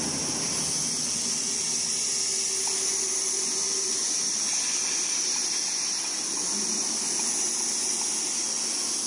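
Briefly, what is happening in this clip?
CNC V-grooving machine running on stainless steel plate.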